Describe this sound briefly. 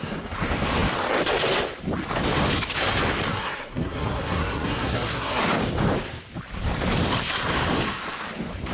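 Skis turning through soft snow.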